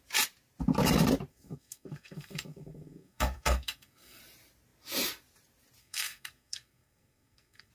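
A semi-automatic pistol being handled: a string of sharp clicks and clacks as the magazine is taken out and set down on the table and the slide is pulled back and locked open. The loudest is a longer clatter about a second in.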